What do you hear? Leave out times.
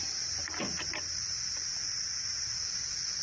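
A few sharp metallic clicks of a T-handle socket wrench and screwdriver working the clutch pressure-plate bolts on a motorcycle's exposed clutch, over a steady high-pitched insect chirring.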